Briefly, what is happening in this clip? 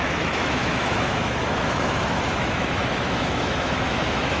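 Heavy trucks running, heard as a loud, even rumble and noise.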